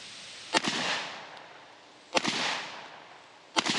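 Three shots from a Remington Model 11 12-gauge semi-automatic shotgun with a shortened barrel, firing light 12-gauge loads about a second and a half apart; each sharp report trails off in an echo.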